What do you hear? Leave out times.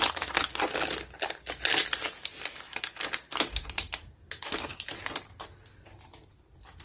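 Clear plastic sleeve crinkling as it is peeled off a small notepad.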